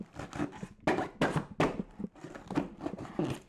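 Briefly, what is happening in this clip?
Packing tape being cut and ripped off a cardboard box, the cardboard crackling and tearing. A few faint clicks.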